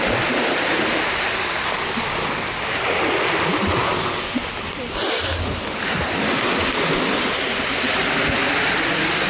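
Small waves breaking and washing up a sandy beach, a steady rushing that swells and fades, with wind on the microphone. There is a brief louder rush a little past halfway through.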